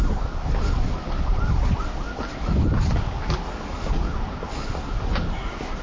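A faint siren wailing in repeated rising and falling sweeps, over wind rumbling on the microphone.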